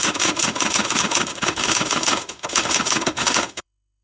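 Typewriter keys clacking in a quick, uneven run of strokes, with a short break about two and a half seconds in; the typing stops suddenly just before the end.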